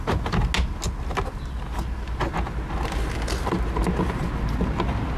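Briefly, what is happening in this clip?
Irregular plastic clicks, knocks and scrapes as a stuck fog lamp is twisted, pushed and pulled by hand in its recess in a 2004 Mercedes SLK 350's front bumper, over a steady low rumble.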